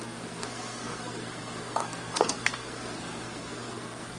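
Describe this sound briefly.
A few sharp plastic clicks and knocks as a propane/carbon monoxide detector is pressed into its wall mounting.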